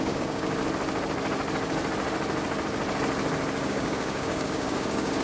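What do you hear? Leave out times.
Helicopter in steady flight heard from aboard: an even rush of rotor and engine noise with a steady multi-tone hum.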